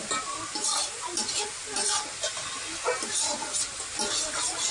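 Spice masala of onion, garlic, ginger and ground cumin and coriander frying in oil in a pan with a steady sizzle, as a spatula stirs and scrapes it about twice a second. This is the masala being fried down before the chicken goes in.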